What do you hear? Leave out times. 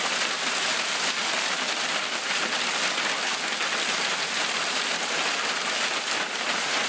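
Hailstorm: hailstones and rain pelting the ground and nearby surfaces in a loud, steady, dense rush of countless small impacts.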